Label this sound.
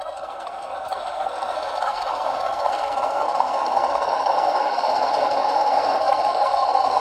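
model locomotive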